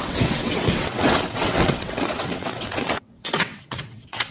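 Foil-jacketed flexible duct crinkling and rustling as it is handled, with a few short light clicks near the end.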